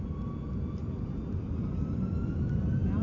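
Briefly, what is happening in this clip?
Airbus A330 cabin sound heard from a window seat: the jet engines run over a steady low rumble.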